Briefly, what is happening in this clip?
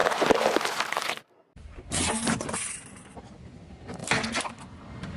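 A car tyre rolling over and crushing objects on asphalt, heard in several separate clips that start and stop abruptly: loud crunching, splitting and cracking as bell peppers, a jelly-filled plastic bottle and hard plastic give way under the wheel.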